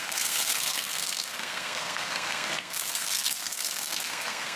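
Rainwater pooled on a sagging camping tarp gushing off its edge as the tarp is pushed up from below, over steady rain. The pour swells twice, about half a second in and again around three seconds.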